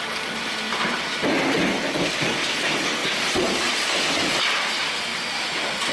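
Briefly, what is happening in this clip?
Liebherr R944 demolition excavator running, with a steady engine and hydraulic whine as its long-front arm works.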